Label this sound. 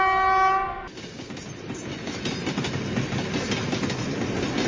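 model train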